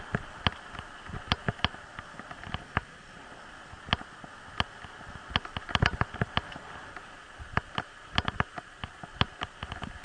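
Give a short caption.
A bicycle rolling along a paved path.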